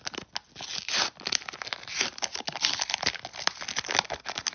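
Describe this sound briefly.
Plastic trading card pack wrappers crinkling and tearing open.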